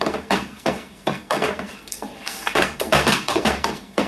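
A spoon stirring thick oatmeal in a stainless steel saucepan, scraping and knocking against the pan about two or three times a second in an uneven rhythm.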